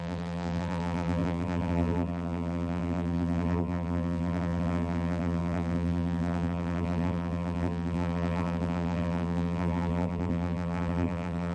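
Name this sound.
truck engine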